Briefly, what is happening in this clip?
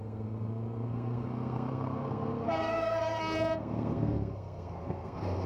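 Scania V8 truck engine revving up as it approaches.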